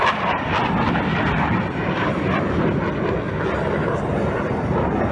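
Jet engine noise from a U.S. Navy Blue Angels F/A-18 Hornet flying past with its smoke on: a loud, steady rush.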